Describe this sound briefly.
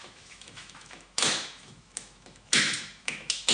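Tesla Model X's plastic headliner trim track and the dashcam wires in it being handled.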